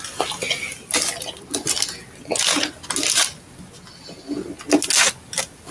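A dog eating cake from a paper wrapper on the floor: irregular wet chewing and licking smacks with sharp little clicks.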